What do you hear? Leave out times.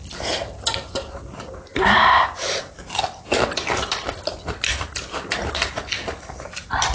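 Two people chewing and eating with their hands: wet mouth smacks, bites and occasional crunches of rice, chicken curry and vegetables, coming at uneven intervals.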